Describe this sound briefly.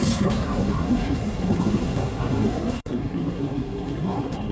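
Passenger train wheels rumbling and clattering over points and a diamond crossing, heard from a coach window, with short wheel squeals.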